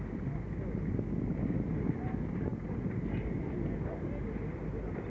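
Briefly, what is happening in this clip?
Steady wind buffeting the microphone aboard a boat on open water, a rushing, fluttering noise concentrated in the lows.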